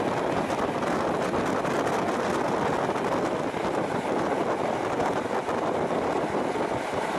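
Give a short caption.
EN57 electric multiple unit pulling away and accelerating.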